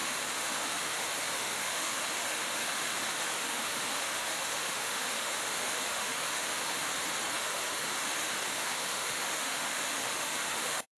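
Pha Charoen Waterfall's tiered cascade, water rushing steadily over the rock steps, cutting off abruptly about ten and a half seconds in.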